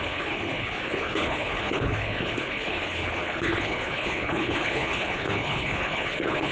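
Scissors snipping packing tape and cardboard being torn and handled as a parcel box is opened: several short, sharp clicks and crackles over a steady background hiss, the sharpest a little past halfway.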